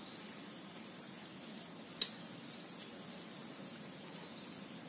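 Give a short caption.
Steady high-pitched insect drone.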